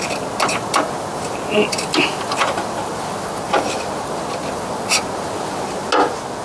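Scattered sharp clicks and taps, about seven of them at uneven intervals, the loudest near the end, as the engine oil dipstick is handled from behind the rear wheel of a Honda Acty van.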